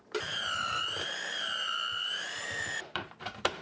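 Electric hand mixer running in cookie dough, a high motor whine that wavers slightly in pitch for under three seconds and then cuts off, followed by several sharp knocks.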